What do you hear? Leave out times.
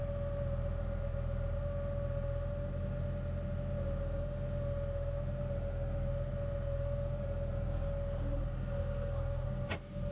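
Excavator running, its engine a steady drone with a constant whine over it, heard from a camera on the bucket so the audio is rattly.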